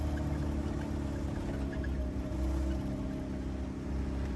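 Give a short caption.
Land Rover Series 3's 2.25-litre four-cylinder petrol engine pulling the vehicle along a rough track, heard from inside the cab.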